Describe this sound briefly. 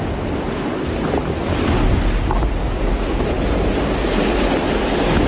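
Waves washing against a rock jetty, swelling and easing in a steady wash, with wind buffeting the microphone in a low rumble underneath.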